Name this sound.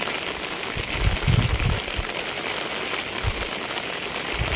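rain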